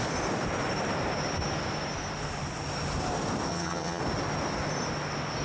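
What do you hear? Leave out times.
Night outdoor ambience at a fireworks viewing site with no bursts.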